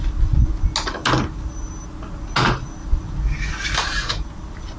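A few sharp clicks and knocks, the loudest about two and a half seconds in, as the telescoping trolley handle of a Gotway ACM electric unicycle is pulled out and handled, followed by a short scraping noise near the end.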